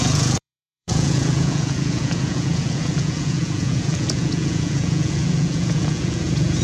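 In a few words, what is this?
engine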